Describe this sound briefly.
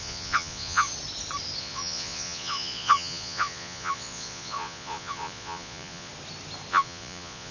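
Wild birds singing.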